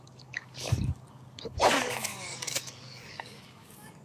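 A wooden twitch bait being jerked and retrieved: a few soft splashes and swishes, the loudest about two seconds in, with small clicks in between.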